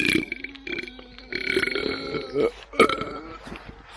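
A man burping, one long drawn-out belch lasting nearly three seconds that rises in pitch near its end. A sharp click comes near the start and another about three seconds in.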